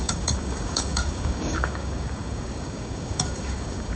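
Small gravel stones clicking and knocking together as weeds are pulled by hand out of a gravel bed: a few light clicks, most in the first second, one more near the end, over faint low outdoor rumble.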